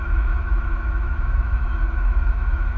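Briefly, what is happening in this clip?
Steady outdoor night ambience on a nest-cam microphone.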